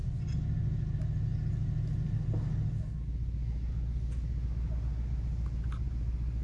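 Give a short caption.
Off-road truck engine running with a steady low rumble.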